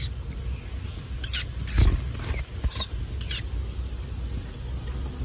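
Young white-eyes giving short, high chirps that fall in pitch, about eight of them spread over a few seconds. A single knock about one and a half seconds in is the loudest sound.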